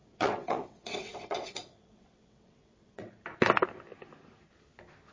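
A metal rod clinks against an aluminium pot several times as boiled PVC fittings are fished out of the hot water. A little after two and a half seconds in comes a clatter, the loudest knock, as a hot PVC tee fitting lands on a stone floor, followed by a few light taps.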